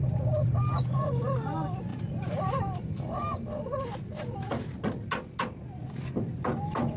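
A steel plastering trowel clicking against the hawk and the fresh cement plaster on a block wall: a run of sharp clicks in the second half, over background calls and a low hum earlier on.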